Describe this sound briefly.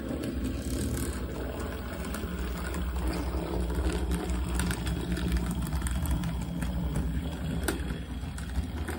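Model steam locomotive running along the track: a steady low rumble of its motor and wheels on the rails, with a few light clicks.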